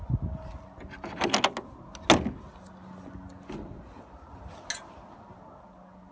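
Side door of a 1999 Eby trailer being unlatched and opened: a few dull knocks, then the latch handle rattling and a sharp metallic clack as the latch lets go. A lighter clank follows as the door swings.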